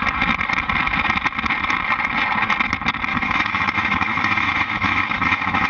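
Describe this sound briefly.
Open-wheel formula race car's engine idling steadily, with no revving, heard from a cockpit-mounted camera.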